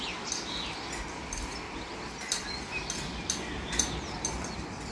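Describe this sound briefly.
Outdoor ambience: gusts of wind buffet the microphone in a few low bursts.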